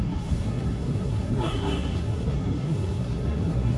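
Steady low rumble of outdoor city traffic noise, with a short vehicle horn toot about one and a half seconds in.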